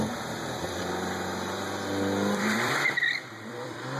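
Seat Leon ST Cupra 280's turbocharged 2.0-litre four-cylinder accelerating hard away, its engine note rising in pitch. About three seconds in the rise breaks with a short loud burst at a gear change, then the note climbs again more quietly as the car draws away.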